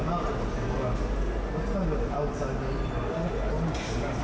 Husemannstraße, Berlin, Germany - Husemannstraße, spring night
Stereorecording from a lower balcony during the night, light traffic, people are talking on the terracce of a resturant below.